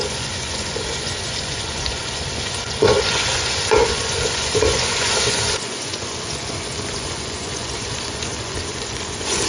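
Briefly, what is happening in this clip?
Masala of onions, tomato and chillies frying and sizzling in oil in an aluminium pot. A metal slotted spoon scrapes and knocks against the pot as it is stirred.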